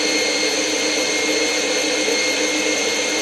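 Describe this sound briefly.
Electric stand mixer running at a steady speed, beating hollandaise sauce in a stainless-steel bowl, with a constant motor hum and a high whine. The hot butter is being beaten into the egg yolks to emulsify the sauce.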